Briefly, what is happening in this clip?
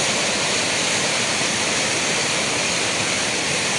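Fast, silty mountain river rushing through whitewater rapids over boulders: a steady, loud rush.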